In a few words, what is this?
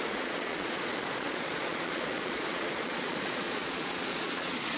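river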